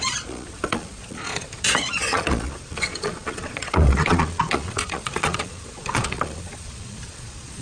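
Metal latch and hanging chain on a wooden double door clinking and rattling as a hand works them, with a series of clicks and knocks and a heavy thunk from the door about three and a half seconds in.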